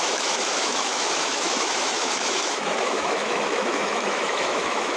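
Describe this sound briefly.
Shallow rocky stream running over stones.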